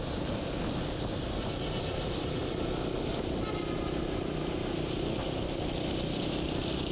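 Steady wind and road noise from riding a motorbike, with the engine running under it.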